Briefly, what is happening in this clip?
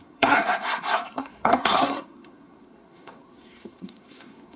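Chef's knife chopping through a raw chicken drumstick onto a wooden cutting board.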